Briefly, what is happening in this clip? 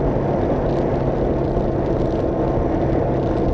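Engine of the vehicle carrying the camera, running steadily while driving on a paved road, with a thick layer of tyre and wind noise.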